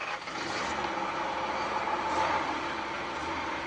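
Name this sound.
vehicle engine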